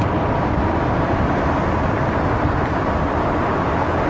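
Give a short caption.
Steady low outdoor rumble across a wide river, with no distinct events in it.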